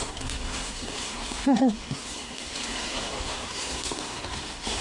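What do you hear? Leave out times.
Leafy shrubs and branches rustling, swishing and snapping as a person pushes through dense undergrowth, with crackling footsteps on dry twigs. The sound comes in irregular bursts of rustling and sharp cracks.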